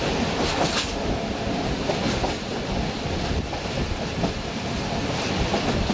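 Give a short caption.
Passenger coaches running at speed over jointed track: steady wheel rumble and clickety-clack with wind rushing past the open window.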